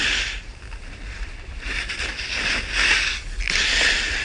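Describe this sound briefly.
Snowboard sliding and carving on snow: a hissing scrape that swells and fades with each turn, over a low wind rumble on the pole camera's microphone.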